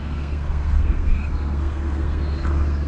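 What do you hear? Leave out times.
Small birds chirping: a string of short, high, quick calls over a low steady rumble.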